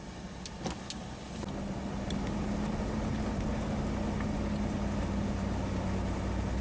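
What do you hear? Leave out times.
Blizzard wind blowing hard against the microphone.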